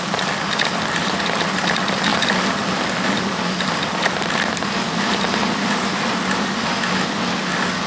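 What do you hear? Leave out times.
Steady rolling noise of a bicycle riding along a paved trail, heard from the rider's own camera, with a few faint clicks and rattles.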